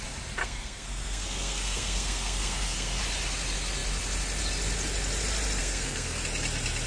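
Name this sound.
car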